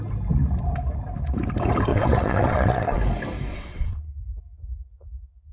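Underwater sound of scuba diving picked up by a camera in its housing: a low rumble and a rush of regulator exhaust bubbles that builds and cuts off suddenly about three and a half seconds in, leaving only a faint low rumble.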